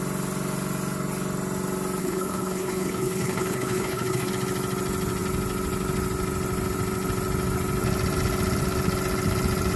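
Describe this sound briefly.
Mamod SE2 model stationary engine running on compressed air from a small compressor: the single oscillating cylinder chuffs rapidly and the flywheel spins over the compressor's steady hum.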